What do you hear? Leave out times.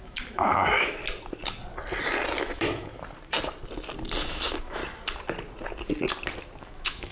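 Close-miked chewing and eating: a man chewing mouthfuls of spicy buffalo meat curry and rice eaten by hand, with many small mouth clicks throughout.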